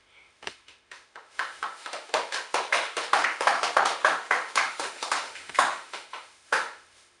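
A group of people applauding. A few scattered claps about a second in build quickly to steady clapping, which dies away shortly before the end.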